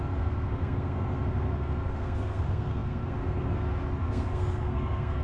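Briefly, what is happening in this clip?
Class 59 locomotive's EMD two-stroke V16 diesel running steadily under load, hauling a heavy aggregates train uphill, heard from the cab over the running of the train on the track.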